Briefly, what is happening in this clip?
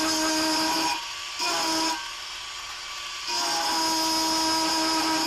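Angle grinder grinding a spring-steel kukri blade.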